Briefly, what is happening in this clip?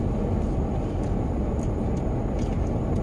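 Steady low rumble inside a minivan's cabin.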